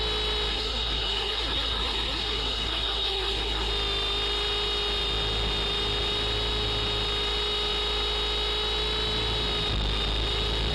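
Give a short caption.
RC helicopter's motor and rotor spooling up.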